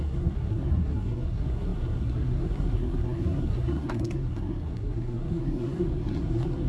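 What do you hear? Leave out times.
Cabin noise inside a Boeing 777-200 during its landing roll: a loud, steady low rumble of the engines and the wheels on the runway, with a few sharp knocks and rattles.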